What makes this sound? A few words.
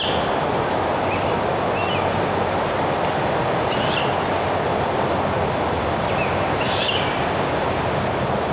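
owl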